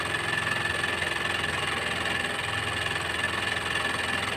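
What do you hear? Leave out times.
A small engine running steadily at an even idle, its speed unchanged throughout.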